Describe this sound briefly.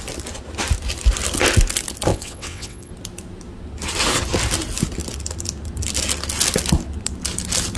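Thin plastic film on a rolled diamond-painting canvas crinkling as the canvas is handled, in irregular rustles with a few sharp clicks.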